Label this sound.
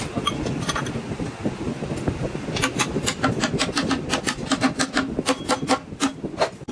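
hammer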